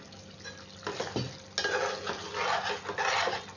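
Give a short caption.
Steel ladle stirring and scraping through thick mutton curry in a metal pot, mixing in fresh coriander and mint leaves.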